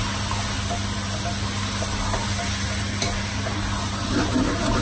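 Beef and tomato stew sizzling in a pot as a wooden spoon stirs it, with soft scrapes and light knocks of the spoon against the pot. Near the end the spoon clunks a few times, louder.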